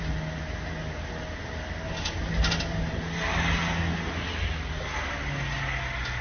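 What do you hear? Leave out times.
Humvee engine running as the open-top vehicle climbs a steep lane, heard from the open back, with road noise and occasional sharp clicks of rattling.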